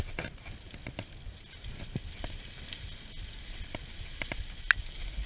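Mountain bike riding fast down a wet, leaf-covered dirt trail: steady tyre noise over wet leaves and dirt, with frequent clicks and knocks from the bike rattling over bumps, the sharpest about four and a half seconds in, and a low rumble of wind on the bike-mounted camera.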